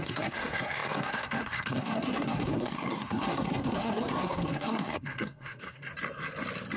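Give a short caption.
Restored hand-cranked coil winding machine being cranked fast, its geared spindle spinning.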